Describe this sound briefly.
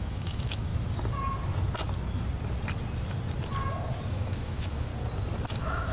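A rooster crowing.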